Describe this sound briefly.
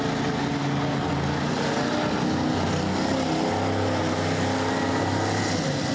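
Monster truck engine running loud, its revs rising and falling as the truck drives.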